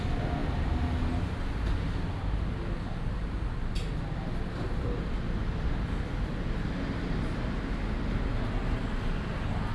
Boguan Rd., North Dist., Taichung City - At the junction of the snack bar
At the junction of the snack bar, Traffic sound
22 March 2017, 13:53